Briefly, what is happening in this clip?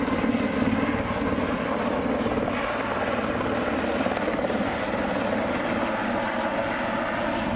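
Firefighting helicopter flying low with its rotor beating, growing louder as it comes closer.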